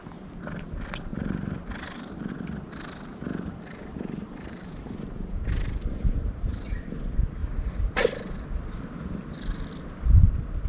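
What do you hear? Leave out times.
A stray tabby cat purring steadily.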